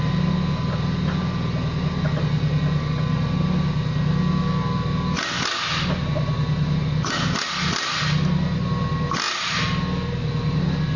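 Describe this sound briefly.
Hand-held air drill run in about ten short bursts, each with a sharp hiss of air, as it drills a divot into the centre of the pulley on a Tecumseh engine's crankshaft. A steady low hum runs underneath.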